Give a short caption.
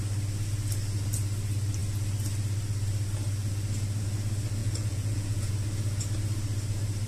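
Scattered small clicks and smacks of someone chewing food eaten by hand, over a steady low hum.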